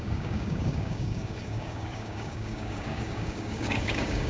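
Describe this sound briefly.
Riding a high-speed chairlift: wind on the microphone over the steady low hum of the running lift.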